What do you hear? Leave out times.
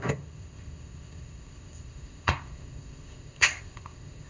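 Mannequin arm and body parts being handled, giving a few scattered light clicks and knocks.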